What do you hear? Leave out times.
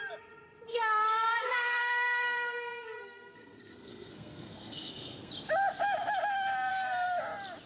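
Long, drawn-out, high vocal cries in a tragic cải lương scene, the names of the lovers called out.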